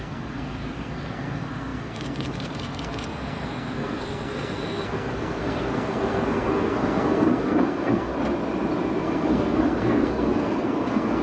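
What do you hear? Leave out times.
Tram approaching and passing close by.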